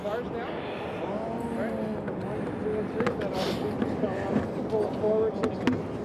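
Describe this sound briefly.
Several men talking at once in the background, over a steady outdoor noise.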